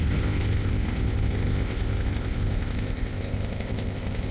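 Tractor engine running steadily under load as it pulls a potato digger through the rows: a dense, continuous low rumble.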